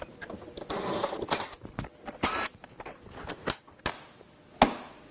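A hand screwdriver backs the Torx screws out of a Can-Am Spyder F3's plastic front grille in short scraping turns. Then come a few small clicks, and about four and a half seconds in one sharp snap as the grille's clips pop free.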